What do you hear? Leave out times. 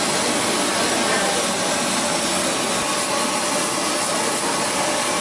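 Steady hiss of a large stall pot of noodle water at the boil, steaming, with noodles cooking in wire strainer baskets.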